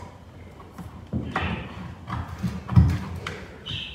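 A few faint taps and knocks as scissors and a stencil are handled against a plastic wheelie bin, the loudest about three seconds in, with a brief high metallic sound from the scissors near the end.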